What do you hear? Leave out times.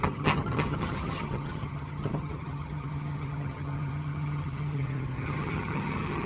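Lodal EVO split-body garbage truck's engine running steadily.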